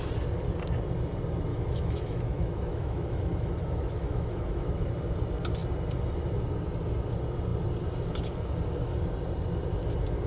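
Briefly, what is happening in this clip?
Steady low background rumble, with a few faint scattered clicks and taps as flex cables and connectors of an opened iPad mini are handled and pressed into place.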